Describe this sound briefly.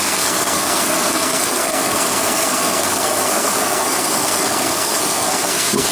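Ooklee battery-powered portable shower pump running with a faint whine, and water spraying from its handheld shower head into a plastic tub.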